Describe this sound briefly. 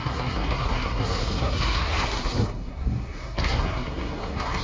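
Mountain bike riding over a bumpy dirt trail: tyres rolling, wind buffeting the microphone, with scattered clicks and rattles from the bike.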